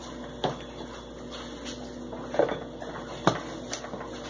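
A few light knocks and clinks, about three, from a glass blender jar as a hand pushes boiled green tomatoes and chiles down inside it.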